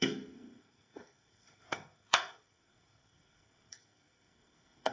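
About five short, sharp clicks and knocks spread over a few seconds, with quiet between: small toiletry items being handled and set down in a small tiled bathroom.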